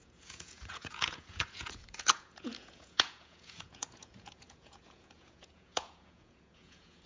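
Small plastic slime tubs being handled and opened: a run of sharp clicks and crinkles for a few seconds, then one more click near the end.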